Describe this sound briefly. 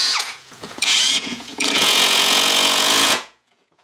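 Cordless drill/driver driving screws through a wooden cleat into a wall: a few short trigger bursts.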